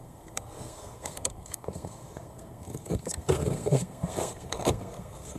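Small clicks, scrapes and rustling as fingers work a new blade fuse into a car's plastic fuse box, busiest in the second half.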